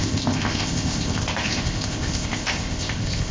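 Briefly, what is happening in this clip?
Metal spoon stirring and scraping curry masala paste in a ceramic plate, with a few light clicks of the spoon against the plate, over a faint steady frying in the pot.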